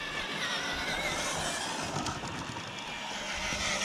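Scale RC crawler truck with a Bronco body driving: a steady whine from its electric motor and gearbox, the pitch wavering as the throttle changes, over a rushing noise.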